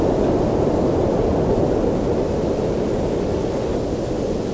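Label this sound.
noise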